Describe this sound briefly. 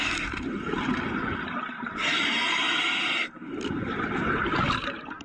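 A diver breathing underwater through a compressor-fed regulator, with exhaled air bubbling out.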